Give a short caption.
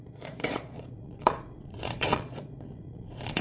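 A knife cutting and scraping through apple and other fruit on a plate.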